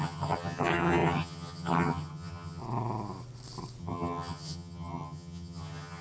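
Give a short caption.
Lakeland terrier play-growling in repeated short bursts while tugging on a chewed-up stuffed toy.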